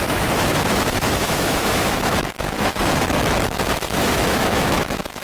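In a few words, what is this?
FPV drone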